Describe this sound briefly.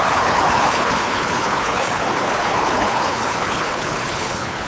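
City street traffic.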